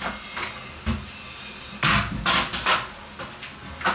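A stepladder being shifted and turned around: a run of knocks and clatters, with the loudest thump about two seconds in, followed by a quick rattle of smaller knocks.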